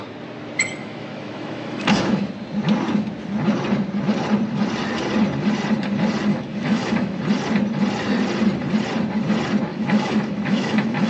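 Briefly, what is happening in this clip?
A 1948 Chevrolet 3100's 216 inline-six being cranked over by its starter without firing.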